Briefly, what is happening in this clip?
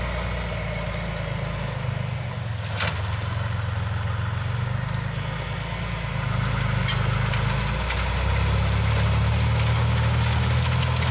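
Farm tractor's diesel engine running steadily.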